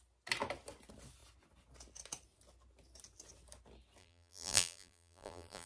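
Scissors snipping through the layered fabric seam allowance of a small bag, several cuts with rustling of the fabric between them; the sharpest snip comes near the end.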